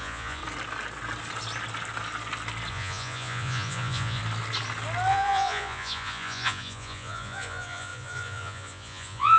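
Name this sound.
ambience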